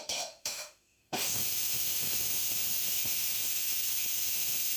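Metal spatula scraping cooked potato filling out of a kadai, about three strokes a second. After a short gap, a loud steady hiss of heavy rain sets in abruptly.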